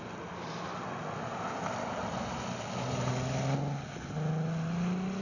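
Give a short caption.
Audi A3 hatchback's engine revving hard under acceleration. Its pitch climbs several times as it pulls through the gears, dropping briefly at each gear change.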